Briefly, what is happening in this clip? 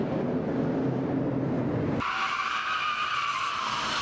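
Car engine revving under load as a car drifts.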